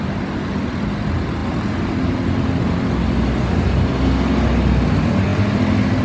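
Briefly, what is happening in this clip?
Low, distant rumble of an Airbus A320-216's twin CFM56-5B6 jet engines as the airliner passes high overhead, growing gradually louder.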